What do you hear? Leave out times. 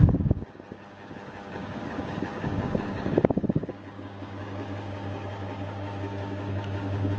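Niga FC05-50 18-inch mini ceiling fan running with a steady electric motor hum.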